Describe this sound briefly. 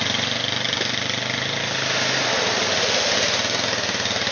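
Four-wheel-drive Honda ATVs running through deep mud puddles, engines droning under the hiss and slosh of water and mud being churned and sprayed.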